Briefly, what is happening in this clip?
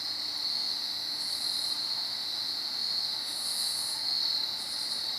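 Crickets singing in a steady, unbroken high trill.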